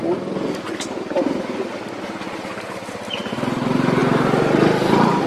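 An engine running steadily, with a low, rapidly pulsing note that grows louder about three seconds in.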